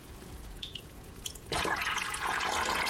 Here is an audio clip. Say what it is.
Sound effects > Natural elements and explosions
Water. Splash. Drip. Drop
Drip, Drop, Splash, Water